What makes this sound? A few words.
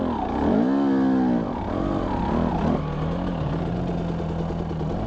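dirt bike engine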